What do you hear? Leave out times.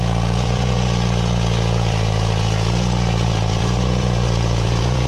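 Farmtrac 6055 tractor's diesel engine running at a steady, unchanging pitch under heavy load as it pulls a weighted drag along a dirt track.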